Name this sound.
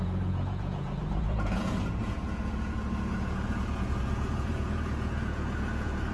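truck engine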